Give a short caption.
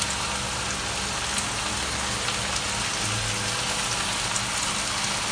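Onions sizzling in hot olive oil in a frying pan as chopped sarmaşık shoots are dropped in, a steady hiss with small scattered crackles.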